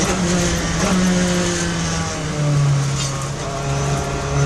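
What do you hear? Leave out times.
In-car sound of a Gen3 Spec Racer Ford's four-cylinder engine at racing speed.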